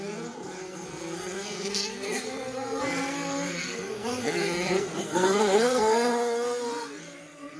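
Motors of several remote-control 4WD race trucks running on a dirt track. Their pitch rises and falls as they accelerate and brake, overlapping, and they get louder about halfway through.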